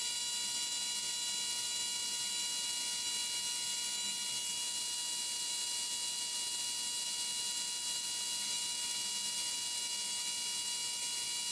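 Milling machine spindle running at a steady speed with a high, even whine while a No. 39 twist drill is fed into aluminium bar to drill a tapping hole for an M3 thread.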